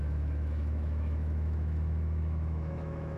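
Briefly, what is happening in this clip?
Cummins ISL diesel engine of a New Flyer D40i city bus heard from inside the cabin, running under load with a deep steady drone.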